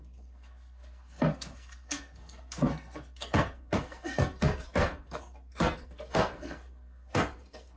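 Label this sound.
circular saw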